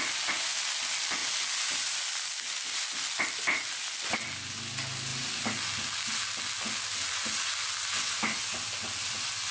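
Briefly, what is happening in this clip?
Food frying in a pan or wok.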